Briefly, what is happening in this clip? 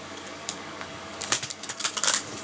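A deck of oracle cards being shuffled and handled by hand: soft card rustles with sharp taps and slaps at irregular intervals.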